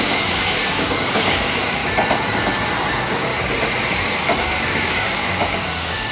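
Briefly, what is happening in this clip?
Kintetsu 23000-series Ise-Shima Liner limited express passing through the station at speed: a steady rushing of the cars.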